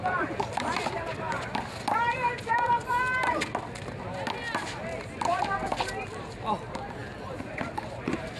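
A one-wall handball rally: irregular sharp smacks as the rubber ball is struck by hand and hits the concrete wall and court, with a shout about a third of the way in and an "Oh!" near the end.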